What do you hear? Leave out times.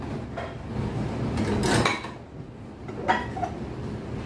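Ceramic plates and bowls clinking against each other and the wire rack as they are stacked into a wall-mounted dish-drying cabinet.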